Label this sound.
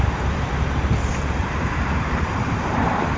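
car engine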